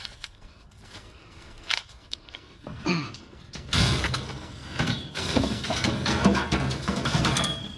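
Long metal poles clattering and scraping against a wire-mesh cage as they are loaded, a dense run of knocks and rattles starting about halfway in and lasting nearly four seconds, with a short ringing tone near the end.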